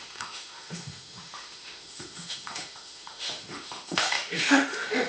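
A Maltese and a Golden Retriever playing on a hardwood floor: scattered clicks and scuffs of claws and paws, then a short spell of dog whimpering about four seconds in.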